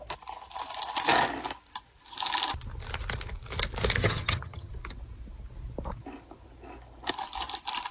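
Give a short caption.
Crisp crunching of Funyuns onion-flavored ring snacks being chewed, mixed with the crinkling of the plastic snack bag as it is handled.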